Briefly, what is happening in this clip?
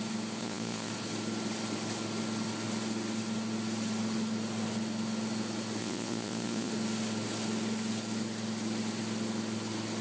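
Engine of an inflatable tender running at steady cruising speed, a constant drone at one pitch over the hiss of water and wind.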